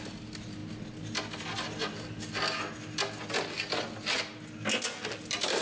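Irregular clinks, knocks and rubbing of metal brake-line tubing and tools being handled on a workbench, over a steady low hum.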